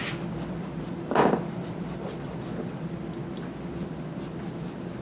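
Flat paintbrush stroking oil paint onto a canvas panel: faint, scratchy brushing. One sharp knock about a second in is the loudest sound.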